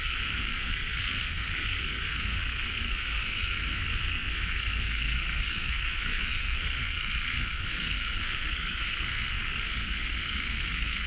北投區關渡里, Taipei City - Frogs sound
Traffic Sound, Environmental sounds, Birdsong, Frogs, Running sound, Bicycle through
Binaural recordings